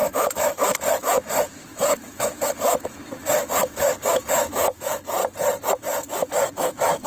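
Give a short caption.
Silky Pocketboy folding pull saw with a 170 mm blade cutting through a branch about 5–6 cm thick, in a rapid, steady rhythm of rasping strokes.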